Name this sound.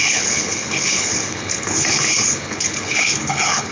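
spoon and pot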